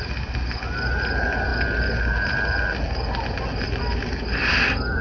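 Toads trilling, by the listener's own guess, though in a call they don't recognise: long, even, high trills of about two seconds each, one starting about half a second in and another near the end. A steady high chirring of insects runs underneath, and a short hiss comes about four and a half seconds in.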